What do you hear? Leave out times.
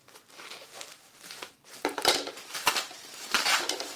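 Plastic bubble wrap crinkling and crackling as it is cut with scissors and pulled apart by hand.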